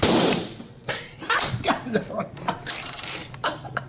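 A rubber balloon bursts with a single sharp bang, overstretched over a bottle-top nozzle too big for it. A man laughs from about a second in.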